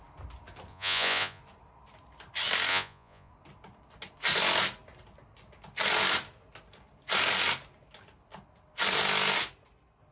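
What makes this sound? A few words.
impact driver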